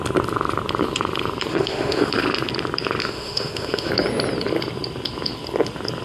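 Young calico kitten purring softly and steadily, with small clicks and rustles of fur and hands being handled.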